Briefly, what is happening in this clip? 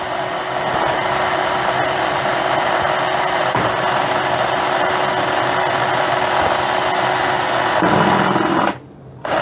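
Cordless drill boring a hole down through the wooden roof of a birdhouse.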